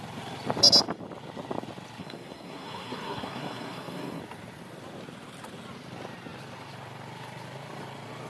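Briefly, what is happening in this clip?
Motorcycle engine running steadily while riding, with wind on the microphone.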